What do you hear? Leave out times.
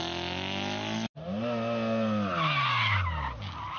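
Rally cars taken one after another through a tight bend, each engine revving hard and dropping through gear changes and lifts, with tyres skidding and squealing on the tarmac.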